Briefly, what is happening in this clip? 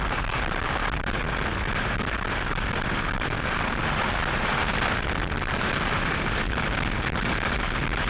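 Loud, steady road and wind noise inside the cabin of an Infiniti G37 cruising at highway speed.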